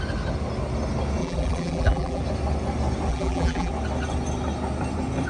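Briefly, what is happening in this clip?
Heavy diesel engines of earthmoving machinery, a dump truck and a bulldozer, running steadily under load, with a deep rumble and a few short high squeaks.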